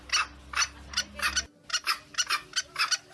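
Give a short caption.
Green junglefowl lure call.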